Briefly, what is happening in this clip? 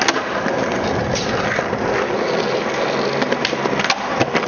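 Skateboard wheels rolling on a concrete garage floor, broken by several sharp clacks of the board popping, striking and grinding a concrete curb and landing.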